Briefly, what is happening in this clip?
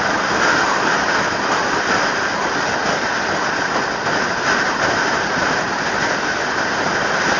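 Steady rush of wind over the microphone of a 2003 Yamaha YZF600R Thundercat sportbike riding at motorway speed, with its engine and tyre noise underneath.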